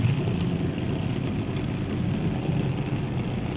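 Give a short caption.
An N-scale model freight train rolling past on its track: a steady low rumble of wheels and motor.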